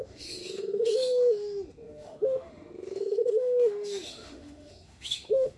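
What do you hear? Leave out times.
Male Barbary dove (puter) cooing in its advertising call.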